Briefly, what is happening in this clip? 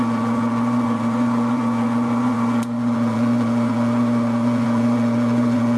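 Metal lathe running steadily, its motor and gears humming, while a single-point threading tool cuts 12-threads-per-inch threads into a rifle barrel blank. The sound dips briefly a few times.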